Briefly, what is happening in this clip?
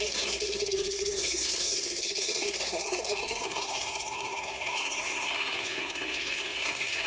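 Suzuki outboard motor running on a small boat.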